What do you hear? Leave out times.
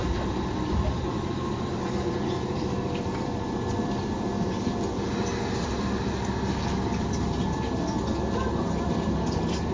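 Commuter train running, heard from inside the carriage: a steady low rumble from the wheels and running gear, with a thin steady whine and a few scattered clicks.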